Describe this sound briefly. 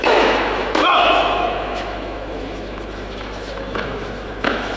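Tennis balls struck with rackets in an indoor hall.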